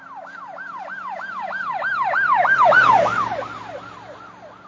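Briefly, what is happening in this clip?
An emergency vehicle's siren going by.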